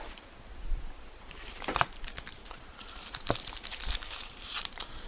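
Foil booster-pack wrappers crinkling as they are handled, with scattered sharp crackles and clicks.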